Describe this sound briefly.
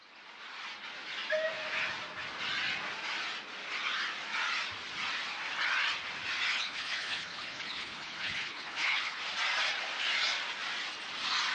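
Steam locomotive working hard as it approaches, its exhaust beats chuffing out in a rough repeated rhythm and growing gradually louder.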